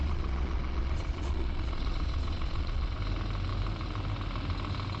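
Scania 440 truck's diesel engine running steadily as the truck drives slowly along the dirt track, a low even hum with no change in revs.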